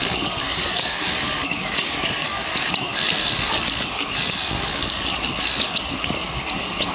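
Footsteps clicking on a boardwalk at an uneven walking pace, about two a second, with faint high bird twittering behind.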